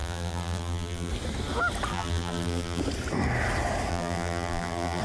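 Geese honking, a few short calls about two seconds in, over a faint hiss. A louder rushing sound starts about three and a half seconds in and lasts about two seconds.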